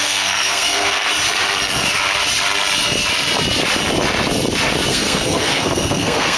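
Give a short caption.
Electric RC helicopter, a Vibe E-8 with a Scorpion 4035 brushless motor, flying aerobatics: a steady high whine of motor and gears over the rotor blades' whoosh, its pitch sliding up and down again and again as it turns and passes.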